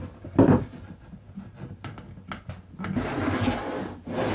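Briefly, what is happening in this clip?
Wooden parts of a Swiss stone pine bread box being fitted together.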